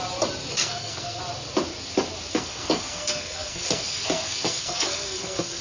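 Long metal spatulas and tongs clanking and scraping against karahi woks as meat and tomatoes are stirred, over steady frying sizzle. The clanks come in quick irregular strikes, loudest in a run about halfway through.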